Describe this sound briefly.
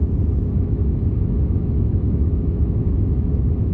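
Airliner cabin noise as the plane comes in to land: a steady low rumble of jet engines and airflow, heard from a window seat, with a faint steady hum running through it.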